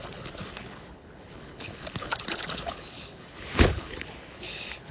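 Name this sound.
river water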